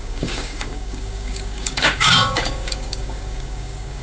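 Small metal tools handled on a workbench: a brief clinking clatter about two seconds in, with a faint click shortly after the start, as one tool is put down and the soldering iron taken up.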